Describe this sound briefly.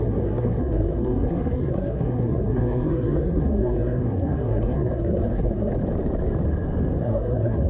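Electric-converted Honda CRF150R dirt bike ridden along a rough dirt trail: a steady rush of wind and trail noise with the bike rattling over the ground. Under it is a faint whine that rises and falls, plus a thin steady tone.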